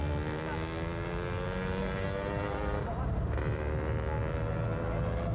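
Diesel engines of heavy Hino trucks running, with a low rumble. One engine's note rises slowly for about three seconds, breaks off briefly, then carries on steadily.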